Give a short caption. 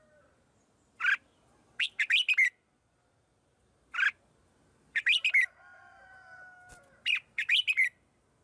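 Red-whiskered bulbul calling and singing in quick bursts of short, sharp notes, with a few brief pauses between phrases. These are the fired-up 'chè chéc' calls of a caged decoy bulbul, used to lure wild bulbuls.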